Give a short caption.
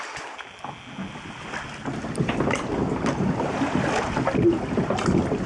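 Shallow pond water sloshing and lapping, with small irregular splashes as a dog and a person wade in it.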